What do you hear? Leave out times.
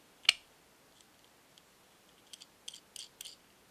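Sharp clicks and light taps of small metal model-kit parts being handled and fitted together.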